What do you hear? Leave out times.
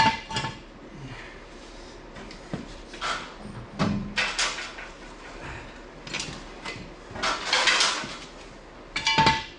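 Irregular metallic clanks and clinks as steel tools and parts are handled and knocked together on a truck frame and rear axle, a few of them ringing briefly.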